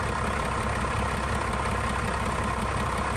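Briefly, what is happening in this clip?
First-generation 12-valve Cummins 5.9-litre inline-six turbo diesel idling steadily as it warms up after a cold start.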